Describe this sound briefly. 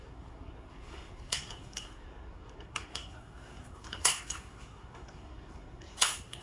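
Plastic jerky gun being pumped to stuff ground goose meat into snack-stick casings.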